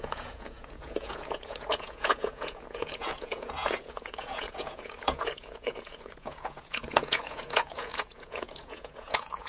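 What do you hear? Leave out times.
Close-miked eating: chewing with wet mouth clicks and smacks, a dense irregular crackle of small sounds, as rice and spicy mutton curry are eaten by hand.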